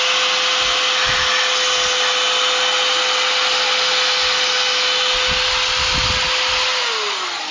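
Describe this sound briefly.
Handheld electric belt file (narrow-belt power file) running at a steady pitch while grinding an edge off a sheet-metal rocker panel.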